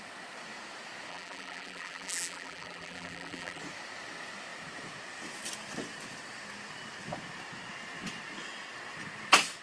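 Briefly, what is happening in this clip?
Steady outdoor background hiss and hum with no clear single source, broken by a few sharp clicks.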